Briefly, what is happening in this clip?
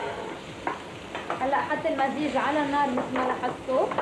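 Chopped vegetables sizzling in a hot frying pan while being stirred and tossed.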